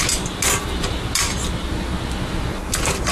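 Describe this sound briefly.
Slotted metal spatula scraping and clinking against a metal kadai as crab pieces in a little masala water are stirred and tossed.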